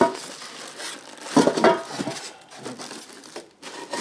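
Plastic wrapping crinkling and rustling against a foam packing insert as the wrapped pieces of a cast iron Dutch oven are worked loose, in irregular bursts that are loudest about halfway through.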